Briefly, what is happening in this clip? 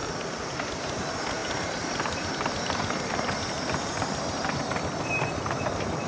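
Miniature live-steam locomotive and its train running past close by: a steady steam hiss with irregular clicks and rattles of the wheels on the track, growing a little louder as it comes nearest.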